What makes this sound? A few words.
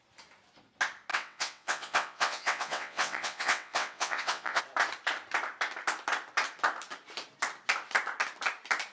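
clapping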